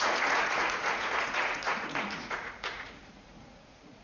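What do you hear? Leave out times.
Audience applauding.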